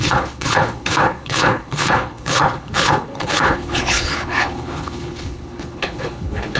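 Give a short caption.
Kitchen knife chopping vegetables into thin strips, each stroke a sharp knock of the blade on the cutting surface.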